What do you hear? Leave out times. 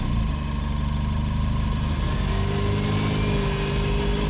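2021 Nissan Rogue Sport's 2.0-litre four-cylinder engine, heard from inside the cabin.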